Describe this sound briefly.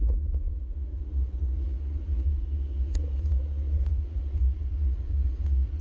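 Steady wind rumble buffeting an action camera's microphone on a moving bicycle, with scattered small clicks through it.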